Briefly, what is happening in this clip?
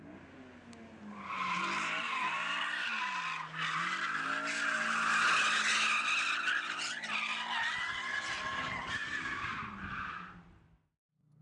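Honda S2000's four-cylinder engine revving while its rear tyres spin and screech in a burnout. After a brief silence, it pulls hard through the gears from inside the cabin, with the revs climbing and dropping at each upshift.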